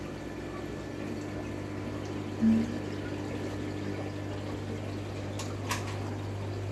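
Aquarium filters and aerators in rows of fish tanks: a steady hum with water trickling and bubbling. A brief louder sound comes just before two and a half seconds in, and a sharp click about five and a half seconds in.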